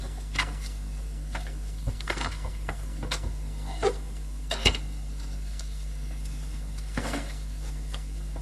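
Scattered light clicks and knocks of a plastic handle and small metal piece being handled and clamped in a bench vise, the sharpest about five seconds in, over a steady low hum.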